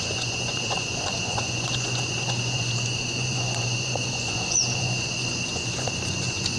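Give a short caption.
Dusk chorus of crickets and other insects trilling steadily.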